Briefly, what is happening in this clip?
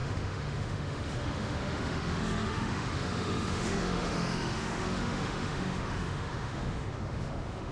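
City street traffic: a steady low rumble of motor vehicles.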